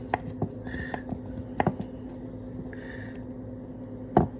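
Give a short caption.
Small plastic clicks and taps as a cable plug is worked into the tiny connector port on the bare circuit board of an Xhorse wired universal remote.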